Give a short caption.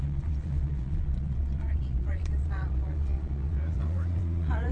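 Rental car's engine and road noise heard from inside the cabin while it is driven hard on a winding road, the engine pitch rising and falling with acceleration and gear changes.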